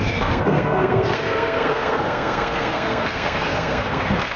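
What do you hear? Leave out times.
Ice hockey game sound in an indoor rink: a steady, loud wash of noise from skating play and the arena.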